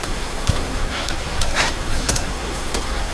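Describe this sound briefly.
Computer keyboard keys pressed one at a time: a handful of separate, light clicks spread out.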